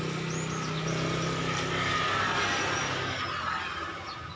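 A motor vehicle passing by, its engine hum and road noise swelling to a peak about halfway through and then fading. A few faint high bird chirps sound over it.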